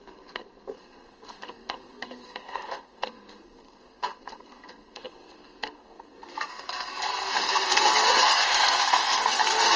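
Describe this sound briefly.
Tin friction toy's flywheel motor whirring loudly.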